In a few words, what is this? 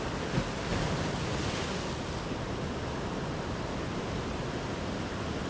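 ocean waves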